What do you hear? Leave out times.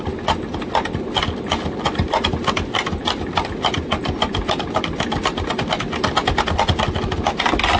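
Computer keyboard keys tapped in quick runs of clicks.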